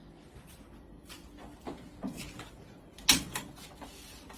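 A gas stove burner being lit with a long-nosed lighter: a few small knocks and clicks, then a sharp click about three seconds in, followed by a soft hiss.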